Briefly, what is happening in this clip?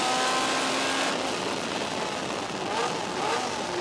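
BMW S14 four-cylinder racing engine of an Osella PA9/90 sports prototype at full throttle, heard from the cockpit.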